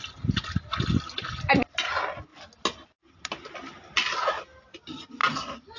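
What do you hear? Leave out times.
Liquid poured from a large aluminium pot into a steel kadai of pav bhaji, with a few sharp metal knocks of the pot and tongs against the pan.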